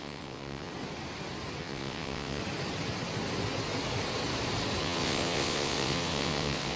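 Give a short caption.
Lionel O-gauge toy trains running on tubular three-rail track.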